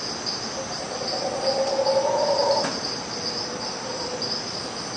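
Night insects chirping in a steady pulsing chorus, about three pulses a second. A faint, drawn-out low call rises and fades between about one and three seconds in.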